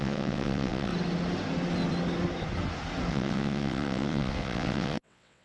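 Wheel loader fitted with a snow plow, its diesel engine running steadily under load as the plow pushes through deep snow, a loud constant drone over heavy noise. It cuts off suddenly about five seconds in.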